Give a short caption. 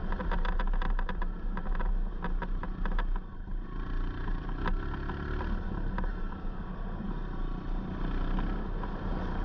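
Honda 125 dirt bike engine running while the bike is ridden, its pitch rising and falling with the throttle.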